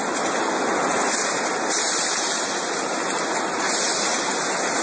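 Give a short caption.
Steady hissing noise of a spark-throwing welding machine working on a rotating round steel pile cage, with a few sharp clicks.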